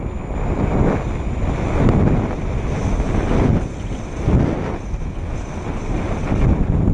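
Wind rushing over the camera microphone and skis hissing over snow on a downhill run, surging in waves about once a second. There is one sharp click about one and a half seconds in.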